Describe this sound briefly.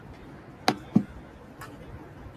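Several sharp clicks from a computer mouse or keyboard, scattered and some in quick pairs, over a quiet room.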